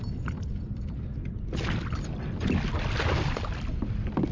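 A pike thrashing in a landing net at the side of a kayak, splashing the water for a couple of seconds, with a few hard knocks against the boat.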